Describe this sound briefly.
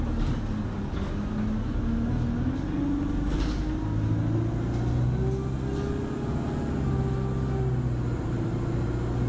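Alexander Dennis Enviro200 single-deck bus heard from inside the saloon while on the move: the diesel engine runs under road noise and interior rattles.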